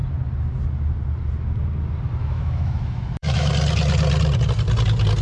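A steady low rumble, then, after a sudden cut about three seconds in, a louder sound: a hot rod's engine running as it drives past on the street.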